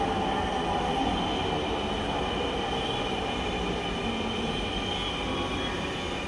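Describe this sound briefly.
Dhaka Metro Rail electric train pulling into the platform and braking.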